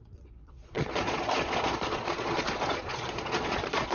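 Paper food wrapping being handled, crinkling and rustling with many small crackles, starting about a second in.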